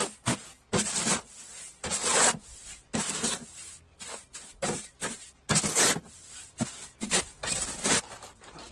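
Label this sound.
shovel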